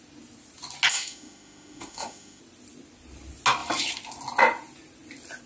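A spoon clinking and scraping against a glass jar as oily pickle is spooned into it: about five separate knocks and scrapes, the loudest a little under four and a half seconds in.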